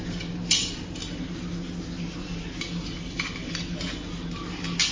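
Metal clinks and taps as the steel parts of a soldering iron stand are handled and fitted together: the sheet-metal base plate, the coiled wire spring holder and a small bolt. There are several sharp clicks, the loudest about a second in and near the end, over a steady low hum.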